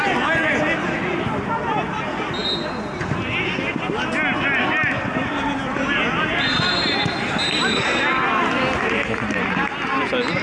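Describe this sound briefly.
Indistinct shouts and calls of footballers during play, with a few thuds of the ball being kicked.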